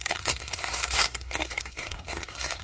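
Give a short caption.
Hands crinkling and tearing open the wrapper of a 1991 NFL Pro Set football card pack: a run of irregular crackles and rustles, a few of them louder.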